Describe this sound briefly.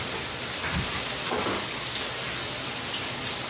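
Hot oil sizzling steadily in an electric deep fryer around french fries and a battered lobster tail. A few sharp knocks cut through it.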